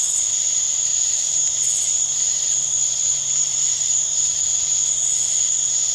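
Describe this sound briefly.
Night chorus of crickets: a steady high-pitched trill with faint rhythmic chirps pulsing over it.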